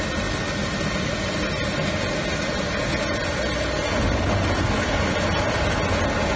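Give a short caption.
DK450 label slitting machine running steadily, its rollers feeding a printed web through the slitting knives and onto rewind rolls.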